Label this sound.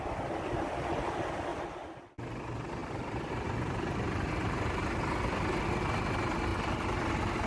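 truck engine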